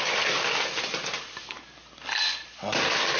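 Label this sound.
ice bucket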